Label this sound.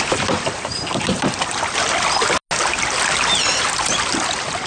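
pebble beach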